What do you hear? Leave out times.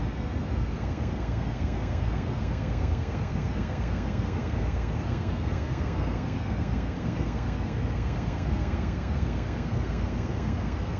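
Steady low rumble of city background noise, an even wash with no distinct events.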